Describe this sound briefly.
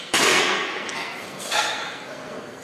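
Metal gym weights clanking.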